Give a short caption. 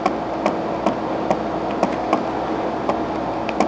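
Stylus ticking and tapping against a tablet screen during handwriting: a string of light, irregular clicks over a faint steady hum.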